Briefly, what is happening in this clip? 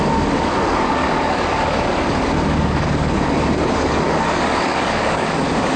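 Diesel train engines running steadily with a low, even engine note.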